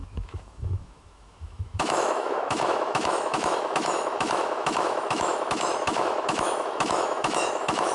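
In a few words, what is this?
rifle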